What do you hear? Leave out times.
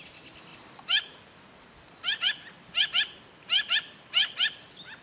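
Black-billed magpie calling.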